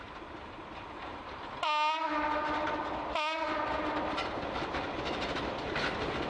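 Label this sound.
diesel locomotive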